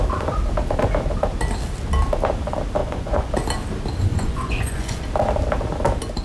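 Fried onion pieces being scattered onto buttered dough: faint, irregular soft pats and small clicks, with a few light clinks.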